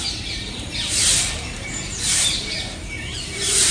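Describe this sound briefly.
Birds at a seed feeder.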